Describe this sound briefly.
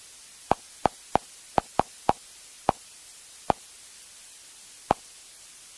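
Google TV interface navigation sounds from a Chromecast with Google TV.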